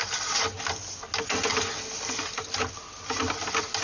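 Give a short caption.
Sewer inspection camera's push cable being fed down the line: irregular clicks, rattles and scraping rubs over a steady faint hum.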